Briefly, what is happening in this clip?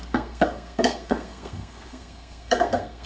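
Sparse free-improvised percussion: short metallic clinks and clattering knocks, with a few ringing pings.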